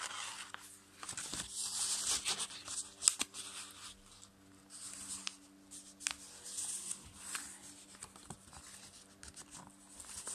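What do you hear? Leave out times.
A sheet of copy paper being folded and creased by hand on a tabletop: on-and-off rustling and crinkling, with scattered sharp ticks as the folds are pressed down. A faint steady hum runs underneath.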